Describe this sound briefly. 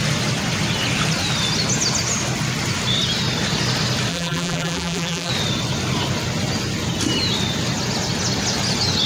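Small birds chirping: many short, high, falling chirps scattered throughout, over a steady low hum.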